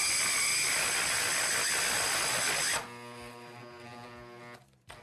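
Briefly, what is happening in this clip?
Hychika corded mini circular saw running with a high whine as it cuts a wood block.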